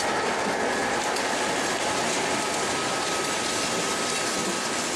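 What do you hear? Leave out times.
Freight train of tank cars and covered hoppers rolling past, steel wheels clicking over the rail joints.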